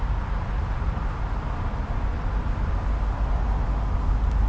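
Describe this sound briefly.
Wind rumbling on the microphone.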